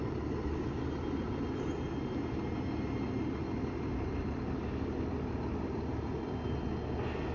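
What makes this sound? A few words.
fire truck engine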